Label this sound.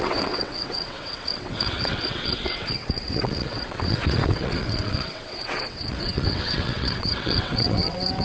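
insect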